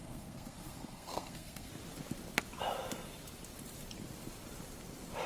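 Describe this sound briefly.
Winter tent-camp ambience: a steady hiss with a few soft swishes and scattered sharp clicks.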